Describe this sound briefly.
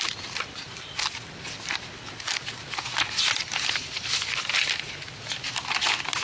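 Sheets of printer paper rustling and flapping as a thick stack of pages is leafed through by hand.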